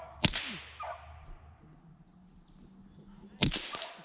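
Two gunshots about three seconds apart, each a sharp crack with a short fading echo, fired up into the treetops at squirrels.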